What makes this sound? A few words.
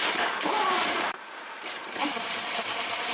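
sewing machine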